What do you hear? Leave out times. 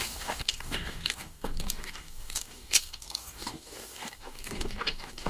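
Close-miked eating sounds: a person chewing and biting food, with crunchy bites at irregular intervals.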